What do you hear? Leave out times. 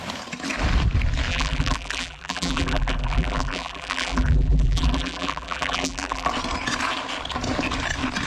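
Metal utensils and a cooking pot clinking and clattering over and over.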